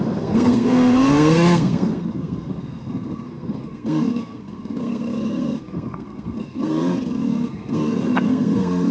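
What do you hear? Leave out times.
Two-stroke single-cylinder engine of a 2002 Suzuki RM125 fitted with an Eric Gorr 144 big-bore kit, ridden hard: the throttle is opened and closed many times, the exhaust note rising in pitch with each burst and dropping between. Knocks and clatter from the bike over the rough trail come in between.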